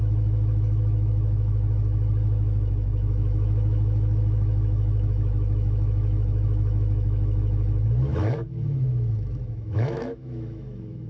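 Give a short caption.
Dodge Charger's HEMI V8 exhaust idling steadily just after a cold start.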